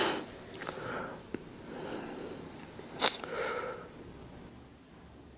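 A young man sniffing and breathing unevenly while crying: a loud, sharp sniff at the start, softer breaths and sniffs after it, and another sharp sniff about three seconds in.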